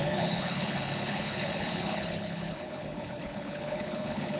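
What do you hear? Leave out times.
Cordless drill in a drill-press stand boring through thin steel square tubing, its motor whining up to speed at each start and running under load in several stretches with short breaks between holes.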